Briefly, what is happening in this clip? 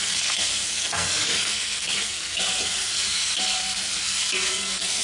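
Metal spatula scraping and knocking against a wok as egg, sausage and chicken stir-fry in tomato sauce, with a steady sizzle underneath.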